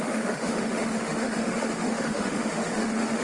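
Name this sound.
engine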